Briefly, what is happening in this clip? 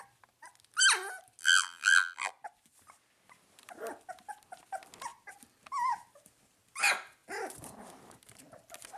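Puppies play-fighting, giving short high-pitched yaps and barks in several flurries.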